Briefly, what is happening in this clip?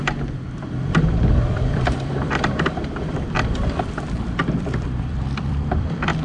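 Power wheelchair driving and turning on an asphalt path: the drive motors give a steady low hum, with scattered clicks and rattles from the chair as it rolls.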